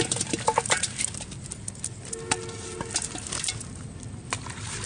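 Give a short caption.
Rustling and crackling of a cast net being picked through by hand, with irregular clicks and clatters as fish are taken out and dropped into a metal pot.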